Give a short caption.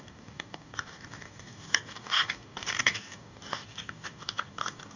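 Makeup being scraped out of its containers.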